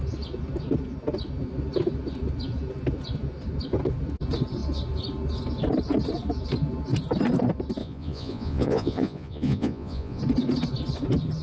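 Screwdriver work on a golf cart's pedal mounting: irregular clicks and knocks of the tool on screws and metal, busiest in the second half. Small birds chirp again and again in the background over a steady low hum.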